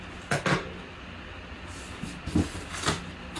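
Folding knife slitting the tape on a cardboard box, then the cardboard flaps being pulled open: a handful of short, sharp scrapes and knocks, the loudest right at the start.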